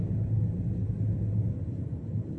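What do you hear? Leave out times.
Iveco Stralis 570XP truck engine droning steadily at motorway cruise.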